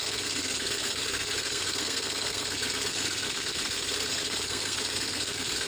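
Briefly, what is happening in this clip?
Stuart 4A steam engine running fast and steady under load, its exhaust steam beating in a rapid, even rhythm over a constant hiss as it drives an alternator lighting a 100 W bulb.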